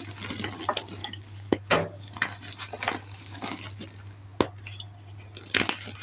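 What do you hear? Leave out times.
Blocks of gym chalk crushed and crumbled by hand into a tray of chalk powder: irregular crisp crunches and crackles with softer powdery rubbing between, over a steady low hum.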